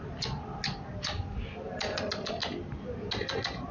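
Sharp mouth clicks, a person clicking the tongue to call puppies: three single clicks, then a quick run of five and, near the end, a run of three.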